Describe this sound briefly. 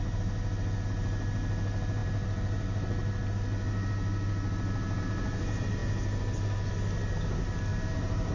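Helicopter in flight heard from inside the cabin.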